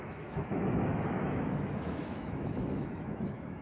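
Thunder rumbling over heavy rain, loudest about a second in and slowly easing; a sharp click just before the end.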